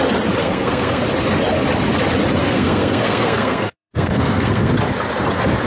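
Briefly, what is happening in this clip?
Typhoon wind and heavy rain blowing hard, a steady rush with wind buffeting the microphone.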